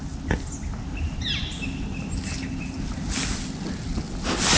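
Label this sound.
bird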